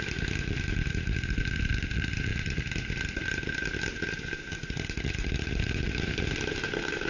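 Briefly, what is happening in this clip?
Fast fingertip tapping processed with heavy echo and reverb, blurring into a dense, continuous rattle.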